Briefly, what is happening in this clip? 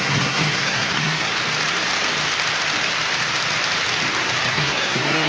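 H0-scale model freight train of tank wagons rolling over the layout's track: a steady rattling rush of small wheels on rails, with a low hum that comes and goes.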